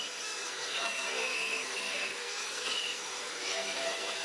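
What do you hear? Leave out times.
Handheld electric die grinder with a small disc running continuously against carved wood, a steady high whine that wavers and dips in pitch as the disc bites and eases off.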